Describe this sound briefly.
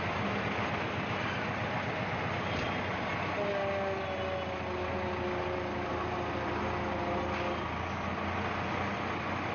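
HMT 5911 tractor's diesel engine running steadily. A two-note whine comes and goes a few times over it, and there are two single sharp clicks.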